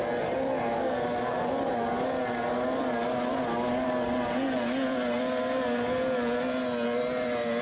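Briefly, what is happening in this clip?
30 hp outboard engines on tunnel racing boats running at full throttle. Their high engine note holds steady in loudness while its pitch wavers up and down.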